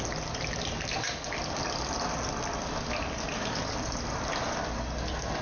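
Breaded green beans frying in hot oil in a frying pan: a steady sizzle with many small crackling pops, over a steady low hum.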